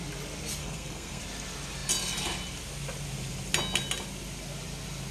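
Alu vadi deep-frying in oil in an iron kadhai, with a steady sizzle and a steady low hum underneath. A steel slotted spatula scrapes in the pan about one and a half seconds in, then clinks three times against the kadhai and steel plate, just before and after three and a half seconds in.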